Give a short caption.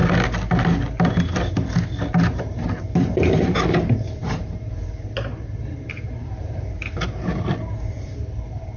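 A plastic ice cube tray is worked loose from packed freezer frost.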